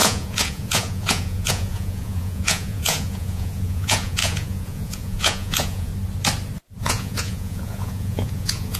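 Irregular sharp clicks and taps of hard plastic Lego Technic parts and a remote being handled, over a steady low hum.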